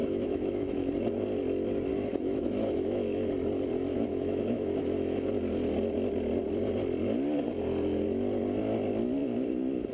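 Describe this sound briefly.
Dirt bike engine running under way on a rough trail, its revs rising and falling continuously with the throttle.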